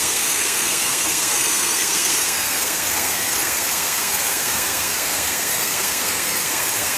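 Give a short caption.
A tall waterfall plunging down a cliff into a rock pool: a steady, even rush of falling water.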